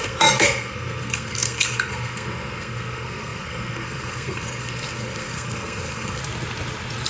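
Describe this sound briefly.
Kitchen prep sounds at a glass mixing bowl: clinks and knocks as pancake mix is poured in and handled.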